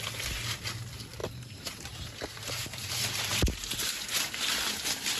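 Leaves and sticks rustling and clicking as hands search through a leaf-lined shrimp trap, with irregular small knocks and one heavy thump about two-thirds of the way through.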